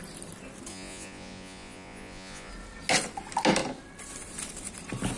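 Two sharp knocks about half a second apart, from a plastic flowerpot and ladle being handled while a houseplant is watered. Faint handling sounds lie under them.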